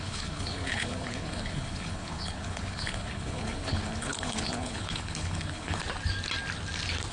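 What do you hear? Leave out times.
Several cats chewing and crunching small whole raw fish, with irregular wet clicks and crackles all the way through and a few sharper snaps.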